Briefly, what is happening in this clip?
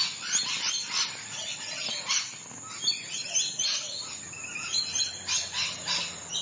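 Parrots chirping.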